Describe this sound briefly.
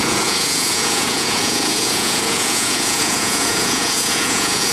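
Eurocopter EC135 helicopter idling on the ground with its main rotor turning: a steady turbine and rotor noise with a constant high-pitched whine, unchanging, before lift-off.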